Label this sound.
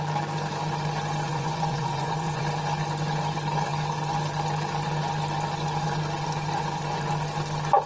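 tree frog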